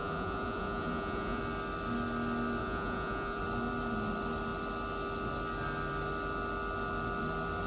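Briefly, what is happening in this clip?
5-axis CNC machining centre milling a metal blade: a steady spindle whine.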